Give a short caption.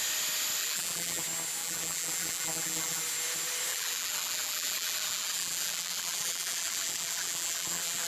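Electric angle grinder running steadily, its abrasive disc grinding a small metal part.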